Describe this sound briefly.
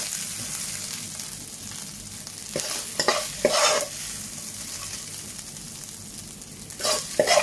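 Prawn fried rice sizzling in a hot pan with a steady hiss, while a spoon scrapes and knocks as rice is scooped out onto a plate.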